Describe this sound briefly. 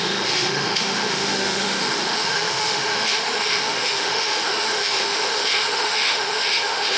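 Metal spatula scraping and tossing fried rice around a large wok.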